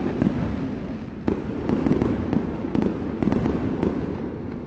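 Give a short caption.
A dense fireworks barrage: many aerial shells bursting in rapid succession, with a few brief lulls between volleys.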